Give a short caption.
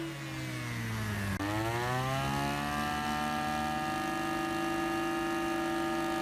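Oshima VX330 brush cutter's two-stroke petrol engine running off load at high revs.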